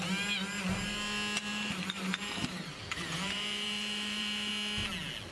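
Small electric motor of an air pressure horn's compressor running with a steady buzzing whine. It stops about two and a half seconds in, spins up again about a second later, and cuts off about five seconds in.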